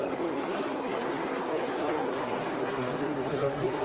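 A field of dirt-track Modified race cars running at speed around the oval, their V8 engines a loud, steady drone.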